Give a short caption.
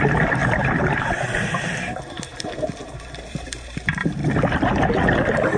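Scuba diver breathing underwater through a regulator.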